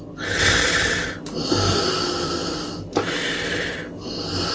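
A person breathing close to the microphone: about five soft, hissing breaths of roughly a second each, with short pauses between them.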